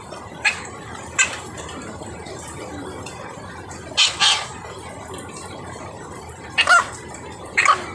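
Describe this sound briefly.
Caged parrots, a blue-naped parrot and a racket-tailed parrot, calling in a duet: repeated bursts of loud, harsh squawks and screeches, some broken into short rising-and-falling whistled notes.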